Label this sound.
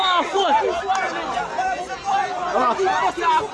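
shouting voices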